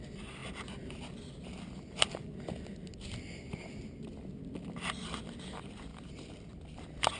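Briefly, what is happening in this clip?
Footsteps on a dry-leaf and gravel path, a steady walking rustle.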